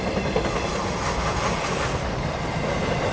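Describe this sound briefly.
A long string of empty Railbox boxcars rolling past, a steady rumble and rattle of steel wheels on the rails that swells and eases slightly as the cars go by.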